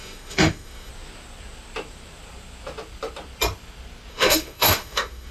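Irregular faint clicks and knocks of hands adjusting a studio video camera and its teleprompter rig, with a cluster of louder ones toward the end.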